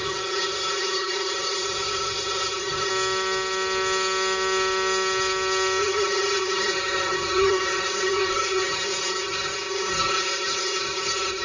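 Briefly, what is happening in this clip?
AC TIG welding arc from an Everlast 210EXT on aluminum, run at 200 Hz AC frequency with the triangle waveform: a steady, unbroken high-pitched buzz.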